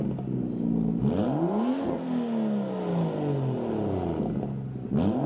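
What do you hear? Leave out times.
BMW 335i's 3.0-litre turbocharged inline-six with an AWE Tuning Touring Edition straight-through exhaust and performance mid pipe, revved several times while parked, the note rising and falling with each blip.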